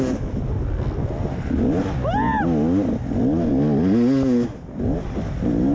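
KTM 300 XC two-stroke dirt bike engine revving up and down as the throttle is worked on and off, close up, with a short drop in revs just before four and a half seconds in. A brief higher rise and fall in pitch sounds about two seconds in.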